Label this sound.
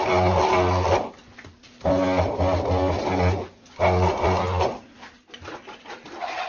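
tile vibrator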